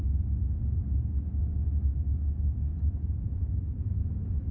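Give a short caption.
Steady, loud low rumble of a Boeing 787-8's cabin with its engines running, heard from a window seat.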